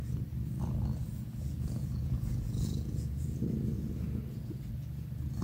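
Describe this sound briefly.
Domestic cat purring steadily, low and continuous, as it is stroked on the cheek and chin.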